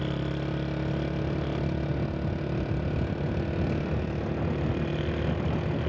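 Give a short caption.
Motorcycle engine running as the bike is ridden, its pitch rising slowly, over a steady rushing noise.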